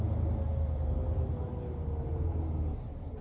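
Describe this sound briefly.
Tour bus engine and road rumble heard from inside the cabin, with a faint whine that slowly falls in pitch.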